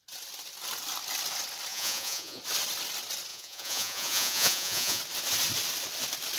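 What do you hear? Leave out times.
Plastic roasting bag crinkling and rustling as it is handled and filled with chunks of marinated pork, carrots and onions.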